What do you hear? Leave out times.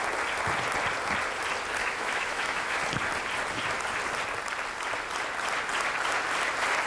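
Audience applauding steadily and at length.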